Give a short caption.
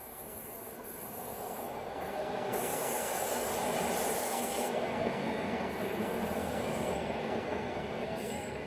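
An EN57-series electric multiple unit passes on the near track.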